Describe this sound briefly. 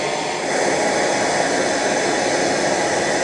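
Two hand torches, one propane and one MAP gas, burning into an insulated firebrick mini forge with a steady hiss.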